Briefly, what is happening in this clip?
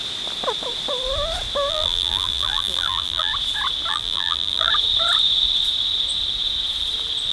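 Domestic hens clucking.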